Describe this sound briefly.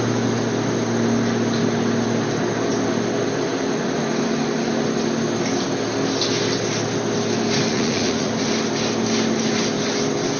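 Steady low hum and hiss of room noise.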